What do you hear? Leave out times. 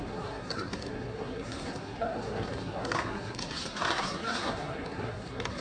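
Roulette chips clicking and clattering in irregular bursts as the dealer gathers them off the layout, over a low murmur of voices around the table.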